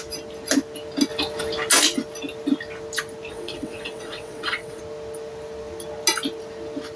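Scattered soft clicks and taps of a fork and spoon against a bowl while noodles are eaten, the sharpest about two seconds in, over a faint steady hum.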